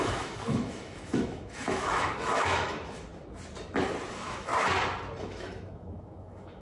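Vinyl wallpaper being rubbed and smoothed by hand against a rounded wall corner: a series of rubbing strokes, the longest and loudest about two and four and a half seconds in.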